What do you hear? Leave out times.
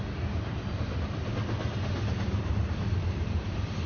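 Florida East Coast Railway freight train approaching.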